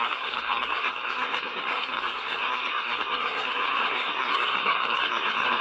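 Static from the speaker of an Eton Elite Traveler portable radio tuned to an AM station at 950 kHz: steady hiss with scattered faint crackles and a faint steady whine, with no programme audio coming through.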